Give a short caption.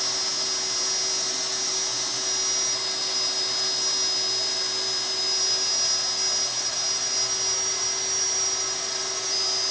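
DeWalt compact router on a LowRider CNC running steadily at high speed with a high-pitched whine as its bit cuts into a sheet.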